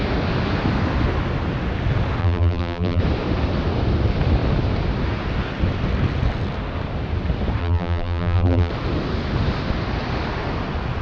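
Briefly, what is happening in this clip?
Wind buffeting the microphone over the steady wash of breaking ocean surf, a loud, continuous rushing rumble.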